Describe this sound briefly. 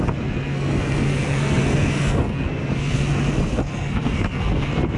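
Wind buffeting the action camera's microphone and water rushing and spraying under a banana boat towed at speed, with a steady low engine hum from the towing motorboat that fades in and out.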